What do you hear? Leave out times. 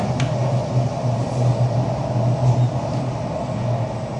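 Rhaetian Railway narrow-gauge train running, heard from inside the carriage.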